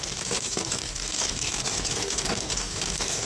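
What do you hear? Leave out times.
Heavy rain beating on a moving car's windshield and roof, heard from inside the cabin: a dense, steady hiss full of sharp drop hits.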